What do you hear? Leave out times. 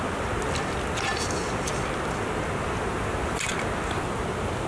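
Metal forks clinking and scraping against a cooking pot and a metal serving tray while whole roast chickens are lifted out and laid down: irregular sharp clinks, some in quick clusters, over a steady background hiss.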